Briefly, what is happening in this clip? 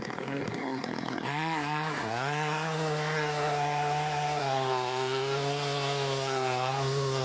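Two-stroke chainsaw running under load as it cuts into a tree trunk, its engine note sagging and recovering again and again as the chain bites into the wood.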